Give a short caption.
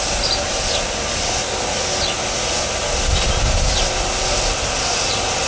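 Automatic rollover car wash gantry running along a car, its rotating brushes and drive giving a steady mechanical hiss. A few low thumps stand out.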